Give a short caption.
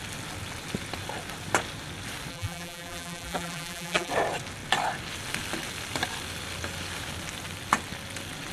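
Chopped onions sizzling steadily in hot oil in a frying pan on a portable gas stove, stirred with a metal turner that gives a few sharp taps and scrapes against the pan.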